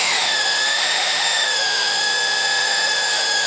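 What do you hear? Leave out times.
Handheld electric drill running with a blunt 6 mm twist bit pressed against a metal bar, its motor whine rising and falling in pitch as the trigger is worked, with a few brief breaks.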